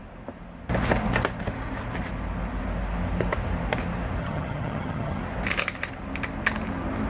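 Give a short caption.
Flour being poured into a glass measuring jug.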